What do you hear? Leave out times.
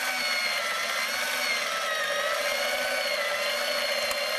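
The small electric drive motor and plastic gear train of a BMW R90S see-through engine model kit. It is switched on briefly, stops.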